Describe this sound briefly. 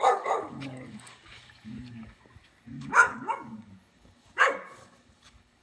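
Puppies barking in play.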